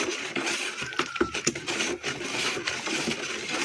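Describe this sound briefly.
A wooden stick stirring water mixed with caustic soda in a plastic bucket.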